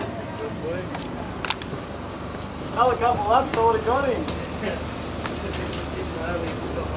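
Indistinct voices of people talking, with one voice louder for about a second and a half from around three seconds in, over a low steady hum.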